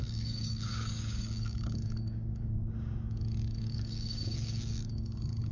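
Spinning reel's drag buzzing as a hooked fish pulls line off, in two long stretches with a short break about two and a half seconds in, with bursts of fine clicking from the reel.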